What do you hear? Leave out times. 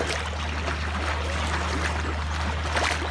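Elephants splashing and sloshing about in a muddy pool, with many short splashes over a steady wash of water.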